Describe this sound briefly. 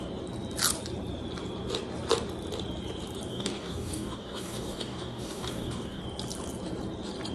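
Close-up eating sounds of chicken biryani eaten by hand: chewing and mouth noises with a few sharp crunches, which fit bites of raw onion, over a steady low background hum.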